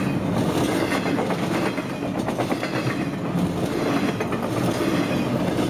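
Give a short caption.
CSX intermodal freight train's double-stack container cars rolling past, their wheels clacking steadily over the rail joints.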